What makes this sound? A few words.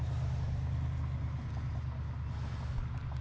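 vehicle engine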